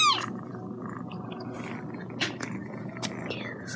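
A young orange tabby kitten giving one loud, high-pitched meow, its pitch rising and then falling over about half a second. A few faint clicks follow later.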